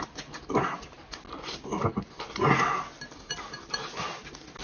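Close-up eating noises: chewing and sucking meat off the bone in several short bursts, with light clinks of chopsticks against dishes.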